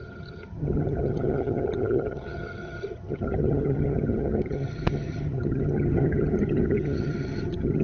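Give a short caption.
Muffled underwater sound picked up by a camera below the surface while snorkelling.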